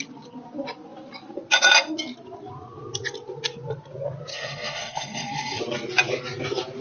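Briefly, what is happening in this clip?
Close-up eating sounds: chewing and crunching of stir-fried water spinach.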